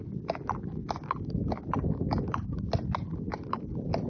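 Thoroughbred horse's hooves clip-clopping on a wet tarmac lane at a walk, about three to four even hoof strikes a second, over a steady low rumble.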